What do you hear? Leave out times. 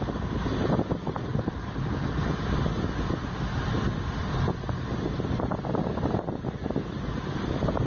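Car driving along a road, heard from inside the cabin: a steady low engine and road rumble, with a few light knocks.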